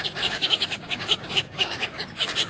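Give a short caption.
Ducks quacking: a long run of rapid quacks.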